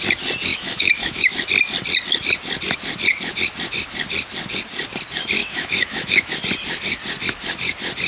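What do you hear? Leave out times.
Small folding saw cutting into a block of wood with rapid back-and-forth strokes, working a notch into a bow-drill hearth board.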